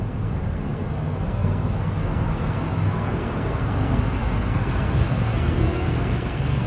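Road traffic noise from a car passing along the street, swelling gently to a peak about five seconds in and then fading, over a steady low hum.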